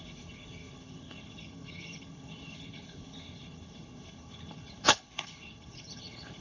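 A single air rifle shot, a sharp crack about five seconds in, followed a moment later by a fainter click. Faint insect and bird chirps go on in the background.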